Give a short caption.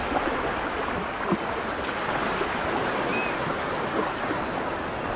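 Ocean surf washing over rocky shore ledges.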